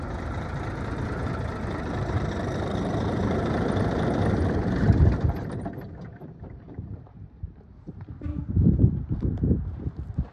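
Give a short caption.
Mack semi tractor's diesel engine running as the truck drives across gravel and pulls up close.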